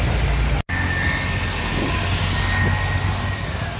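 Outdoor background noise: a steady low rumble that drops out for an instant about a second in, after which a faint, steady high whine runs under it.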